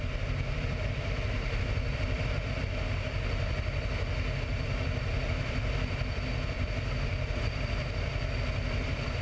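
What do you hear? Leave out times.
Radial engine and propeller of a biplane in flight, a steady drone at full power, with wind rushing over the wing-mounted microphone.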